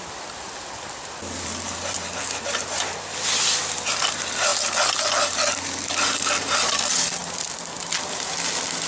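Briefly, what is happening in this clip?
Crepe batter sizzling in an oiled cast-iron frying pan over a wood fire, with clicks and scrapes of a spatula working the pancake in the pan.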